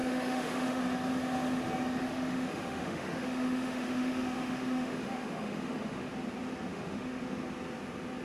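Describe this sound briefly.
Construction-site machinery running.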